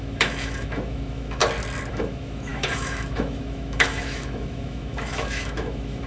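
Hand ratchet clicking in short bursts at a steady pace, stroke after stroke, as it turns the nut of a bolt-type bushing press tool that is pressing a seized lower control arm bushing out of the frame.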